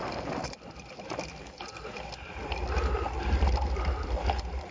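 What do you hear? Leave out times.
Cyclocross bike ridden over bumpy grass and dirt: a rough rattle of tyres and drivetrain.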